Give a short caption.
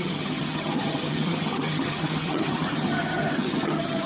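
Mustard and cumin seeds sizzling quietly in hot sesame oil in a clay pot.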